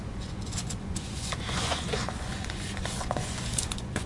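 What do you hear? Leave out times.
Fingers rubbing and pressing a clear book repair tape strip into the hinge of a book.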